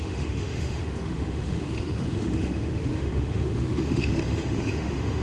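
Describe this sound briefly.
Freight train of loaded flatcars rolling past at close range: a steady rumble of steel wheels on the rails, swelling and easing a little, with faint clicks at regular intervals.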